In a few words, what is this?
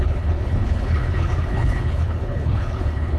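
bus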